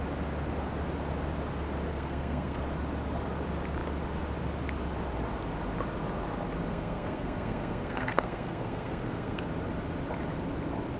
Lithuania, Sudeikiai, on the bridge
ambiences with cars passing by